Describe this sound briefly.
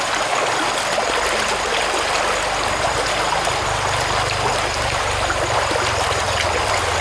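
Shallow rocky stream running steadily over stones, with a few small splashes as hands work in the water.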